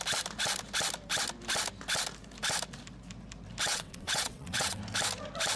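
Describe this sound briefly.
Airsoft electric rifles (AEGs) firing close by.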